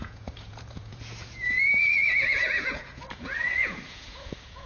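A horse whinnies loudly about one and a half seconds in: a long quavering call that falls at its end, then a shorter rising call. Under it, a gaited Tennessee Walking Horse's hooves clip-clop on packed dirt.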